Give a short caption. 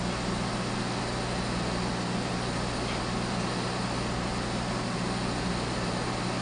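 Steady mechanical hum of running aquarium equipment.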